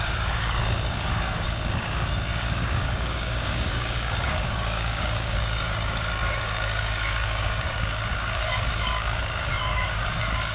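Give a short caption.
Farmtrac 6055 tractor's diesel engine running steadily under heavy load as it drags an 8x8 disc harrow through ploughed soil.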